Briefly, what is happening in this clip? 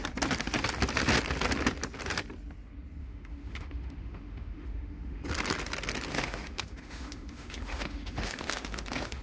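Paper bag and greaseproof paper wrapping crinkling and rustling as a wrapped focaccia is handled and unwrapped.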